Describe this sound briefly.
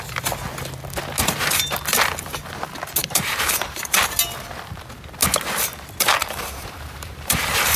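Narrow steel spade stabbing into dry, gritty soil again and again.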